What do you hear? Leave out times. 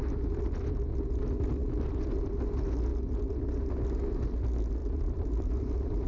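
Steady wind rush over a handlebar-mounted camera on a road bike riding at speed, with a deep rumble underneath.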